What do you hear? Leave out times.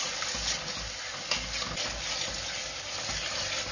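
Onion masala with garlic and ginger paste frying in oil in a stainless steel pot, sizzling steadily while a spoon stirs and scrapes through it. The stirring comes in several bouts, with quieter stretches of plain sizzling between them.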